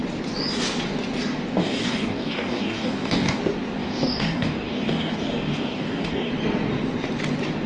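A few short, high bird chirps over a quiet outdoor background, with a thin steady whistle-like tone in the middle. Light clicks and rustles come from plastic baskets and a knife being handled.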